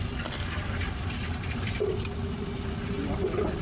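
A spanner working on bolts under the car, with a sharp metallic click about half a second in and another about two and a quarter seconds in, over a steady faint hum.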